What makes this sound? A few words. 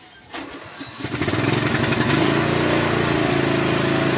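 lawn mower engine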